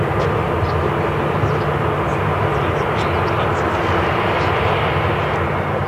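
Embraer E190-E2's Pratt & Whitney PW1900G geared turbofan engines running as the airliner rolls along the runway after landing: a steady whine over a rumble, growing fainter near the end.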